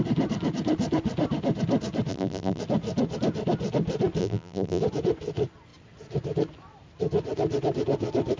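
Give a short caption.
A hand tool rasping through a dry branch of firewood in quick back-and-forth strokes, in long runs broken by short pauses.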